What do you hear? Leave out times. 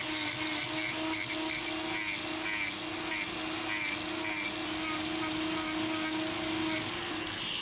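Angle grinder running against a cow's hoof horn.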